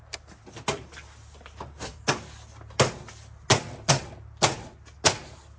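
Plastic trim and clips on the underside of a raised Chevy SUV power liftgate being pressed and worked by hand during a liftgate actuator latch replacement: a series of sharp, irregular snaps and knocks, coming thicker and louder in the second half.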